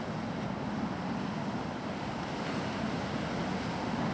Soundscapes > Urban
The Golden Gate Bridge fog horn blowing to notify ships coming in and out of the San Francisco Bay. The ships are blowing horns as well. The waves are crashing along the shore and in the distance cars can be occasionally heard as they cross the bridge.
horn, waves, ambience, fog, fog-horn, boat